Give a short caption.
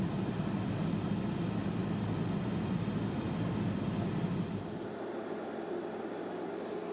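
Turbine helicopter in cruise flight, heard from inside the cabin: a steady rush of engine and rotor noise with a thin high turbine whine.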